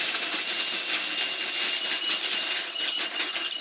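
Small electric food processor running, its motor whine steady and creeping slightly higher in pitch, with scattered knocks as the blade chops medjool dates and cacao powder into a sticky paste.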